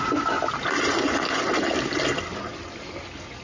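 American Standard Glenwall toilet flushing a shop rag down: water rushes through the bowl and drain for about three seconds, then dies down to a quiet trickle. The rag clears the drain and the test is passed.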